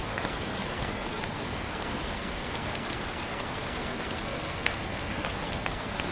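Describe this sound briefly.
Gentle rain falling steadily on wet pavement and vegetation, with scattered individual drops tapping sharply.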